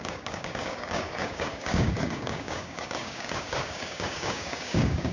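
Mascletà firecrackers going off in a dense, continuous crackling barrage, with a heavy boom about two seconds in and another near the end.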